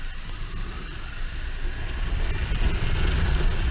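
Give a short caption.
Motorcycle riding at highway speed.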